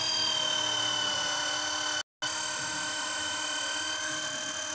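Handheld electric drill running steadily with a high motor whine, working against the shaft of a monoblock pump motor; the pitch sags slightly under load. The sound cuts out completely for a moment about two seconds in.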